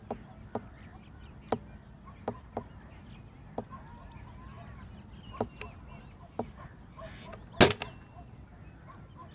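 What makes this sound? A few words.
air rifle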